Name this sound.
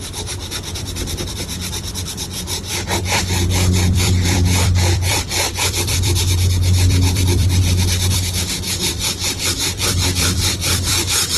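pencil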